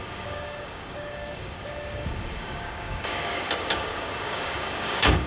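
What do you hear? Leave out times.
Car assembly plant floor ambience.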